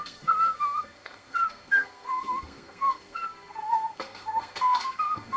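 A whistled tune of short, slightly wavering notes, mixed with sharp knocks and clatters of a light plastic container being handled against a wooden perch.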